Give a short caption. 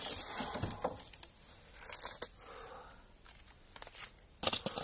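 Rotten wood and bark being torn and broken off a fallen log by hand: irregular cracking, tearing and scraping.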